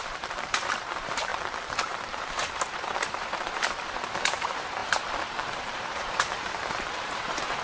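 Steady rain: an even hiss with many distinct, sharp drop hits landing close by, several a second.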